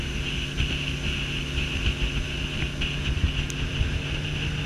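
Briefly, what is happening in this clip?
Outboard motor of a small open boat running steadily under way, with wind buffeting the microphone.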